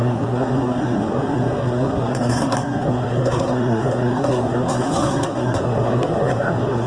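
Steady low machine hum with a hiss, with a few short faint clicks from about two seconds in.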